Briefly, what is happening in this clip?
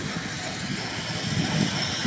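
LMS Somerset & Dorset 7F 2-8-0 steam locomotive running slowly into the station and standing.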